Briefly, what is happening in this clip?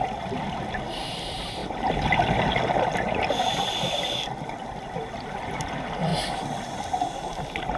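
Scuba diver breathing through a regulator underwater.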